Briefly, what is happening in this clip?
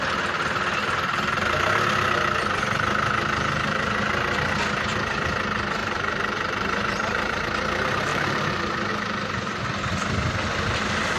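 Mitsubishi light truck's engine running as the truck drives and reverses, its note rising and falling several times.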